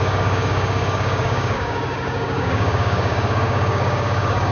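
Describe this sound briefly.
Boat engine running steadily as the wooden long-tail boat moves along the canal.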